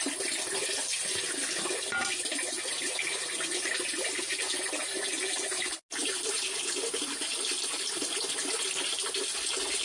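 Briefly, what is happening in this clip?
Steady running water, a continuous rushing flow.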